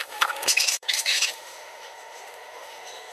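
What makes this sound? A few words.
subway train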